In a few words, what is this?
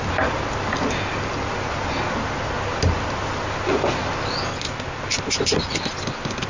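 hose clamp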